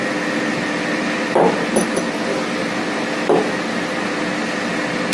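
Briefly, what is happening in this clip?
Small metal parts of a ratchet torque wrench head (ratchet gears and circlips) being handled and set down on a wooden table: scattered clicks and knocks.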